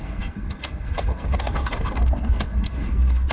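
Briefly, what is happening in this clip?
Irregular light clicks and knocks of hands and a small screwdriver working on a mechanical keyboard, driving the screws back into the Corsair K95 RGB Platinum's case, with dull bumps of the keyboard against the bench.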